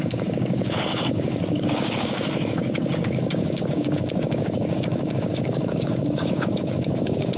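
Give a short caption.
A person chewing and lip-smacking while eating roasted fish with chili: a run of many small, sharp mouth clicks over steady background noise.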